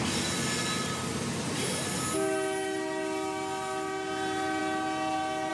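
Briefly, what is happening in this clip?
Union Pacific GE diesel locomotives hauling a coal train past at track side.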